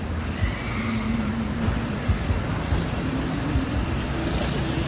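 Steady low rumble of distant road traffic, with short low thumps now and then.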